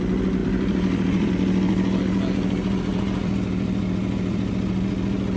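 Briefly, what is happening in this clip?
Aprilia RSV4 V4 engine being started after an oil and filter change.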